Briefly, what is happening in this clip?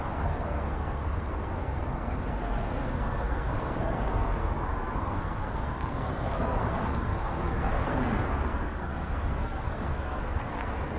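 Road traffic on a busy city square: cars and scooters driving past in several swells, over a steady low rumble of wind buffeting the phone's microphone.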